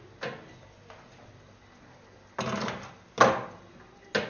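An ice-cube tray being set into a refrigerator's freezer compartment and the compartment's plastic flap being shut. A faint click comes first, then a short scrape a little past halfway, then two sharp plastic knocks.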